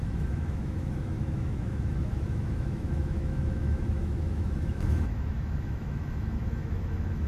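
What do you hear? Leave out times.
Bus engine running: a steady, loud low drone with vehicle noise.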